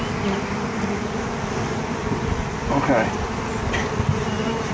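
Honeybees buzzing steadily around a newly installed Warré hive, the hum of many bees in flight. A light knock sounds about four seconds in.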